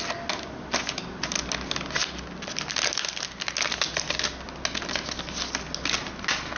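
Clear plastic packaging crinkling and crackling in the hands as a pack of art cards is opened and the cards are pulled out. It comes as irregular clusters of crackles, with one sharper snap near the end.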